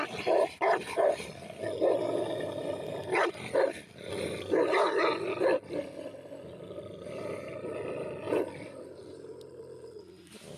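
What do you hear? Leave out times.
Two Kangal dogs fighting, growling and barking in short, loud outbursts.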